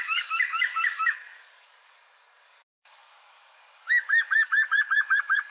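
European green woodpecker (Picus viridis) singing: a fast series of about eight ringing, whistled notes, then after a pause of a couple of seconds a second, even series of about ten such notes.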